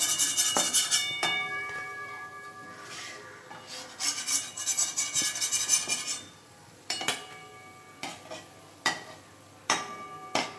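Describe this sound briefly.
A stainless steel slotted spoon knocking and scraping against a metal kadai while fried kalo jam balls are scooped out of hot oil, the pan ringing after each knock. The frying oil sizzles beneath.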